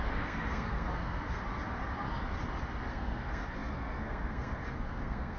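Cabin noise inside a Seoul city bus under way: a steady low engine and road rumble, with a few faint high clicks and rattles about halfway through.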